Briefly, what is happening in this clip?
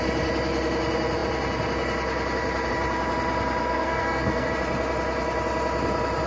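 Kubota SR40 combine harvester running at working speed while cutting rice, a loud steady mechanical din with a strong low hum.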